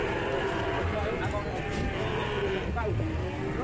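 Cattle mooing, with people talking in the background.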